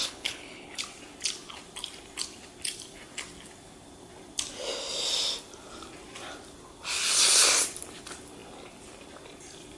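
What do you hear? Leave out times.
Eating chow mein noodles with a metal fork.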